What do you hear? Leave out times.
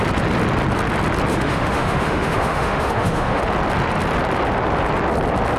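Steady wind rushing over the microphone of a moving camera, with a low rumble underneath.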